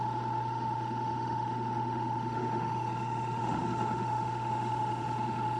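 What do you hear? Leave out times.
Benchtop drill press switching on and running with a steady motor hum while its bit bores a counterbore hole into a pine 2x2 furring-strip brace.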